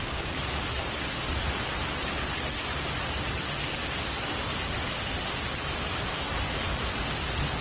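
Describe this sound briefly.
Thunderstorm.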